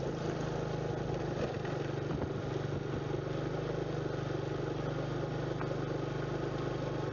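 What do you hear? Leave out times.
Motorcycle engine running steadily at an even pitch.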